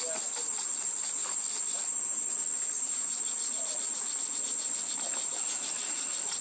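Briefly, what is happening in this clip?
Insects buzzing in one steady high note, with a few faint short chirps now and then.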